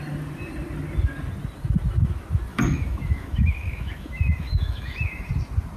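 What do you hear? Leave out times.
Southern Class 377 Electrostar electric multiple unit moving away.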